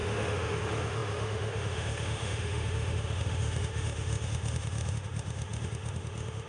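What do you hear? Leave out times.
Suzuki Bandit 1200S's oil-cooled inline-four engine idling steadily.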